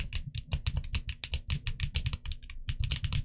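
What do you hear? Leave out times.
Continuous fast typing on a TG67 V3 mechanical keyboard with Kinetic Labs Latte linear switches (HMX, 63.5 g) under 1.5 mm dye-sub PBT keycaps, dense key strikes and bottom-outs close to the microphone.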